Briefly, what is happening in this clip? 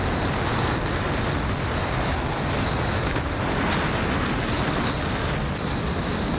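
Motorcycle running at steady road speed, its engine under a heavy rush of wind over the microphone.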